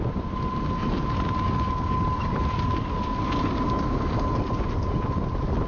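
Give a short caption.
Rumble of an open-sided cart rolling along a path, with heavy wind buffeting the microphone and a steady high-pitched whine held at one pitch throughout.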